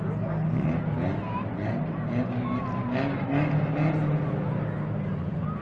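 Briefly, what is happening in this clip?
Speedway race car engines running out on the dirt track, a steady drone that slowly fades, with spectators talking close by.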